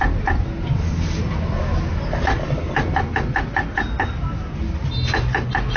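Cleaver chopping a cucumber on a round wooden chopping block: sharp knocks, each with a brief ring, two at first, then two quick runs of about six chops a second.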